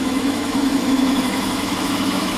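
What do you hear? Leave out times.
Holzmann ED 750 FDQ bench lathe running steadily.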